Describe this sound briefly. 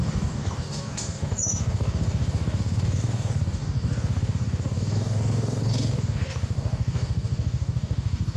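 A small engine running close by with a rapid, even pulse, swelling louder and easing off several times.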